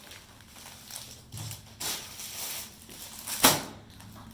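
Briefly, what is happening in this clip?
Rustling and crinkling of a salwar suit's fabric being handled and unfolded.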